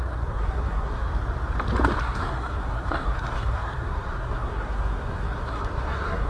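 Shallow river water splashing around a wading angler, loudest in a short cluster about two seconds in, over a steady rushing background.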